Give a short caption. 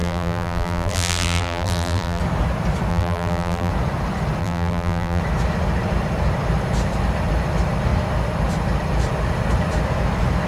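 Diesel freight train running past.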